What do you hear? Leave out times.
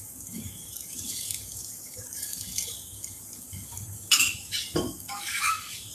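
A paratha frying in oil on a flat tawa griddle, with a metal spoon scraping and clinking against the griddle as the oil is spread.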